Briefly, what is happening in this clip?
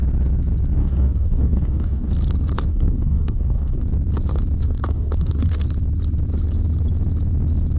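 A car driving, heard from inside the cabin: a loud, steady low rumble of engine and road noise.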